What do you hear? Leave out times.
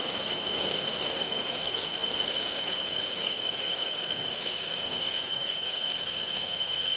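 E7-series Shinkansen train braking to a stop: the cars' rolling rumble fades as it slows, while a high, steady brake squeal grows louder.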